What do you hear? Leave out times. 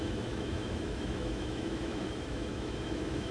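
Steady background hum and hiss with no distinct events: room tone.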